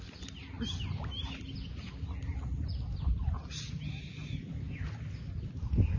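Birds calling in short chirps and whistled glides over a low outdoor rumble, with a dull low thump near the end.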